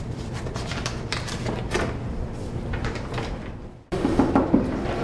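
A run of light clicks and knocks, like small objects being handled. It drops away about three and a half seconds in, then picks up again, louder.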